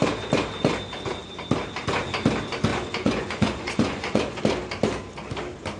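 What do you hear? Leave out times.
Belt-driven mechanical power hammer pounding a red-hot steel bar on its anvil: a rapid, steady series of evenly spaced blows.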